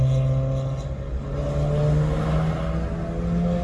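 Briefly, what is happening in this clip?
VW Polo 6R GTI's four-cylinder petrol engine pulling under throttle, heard from inside the cabin.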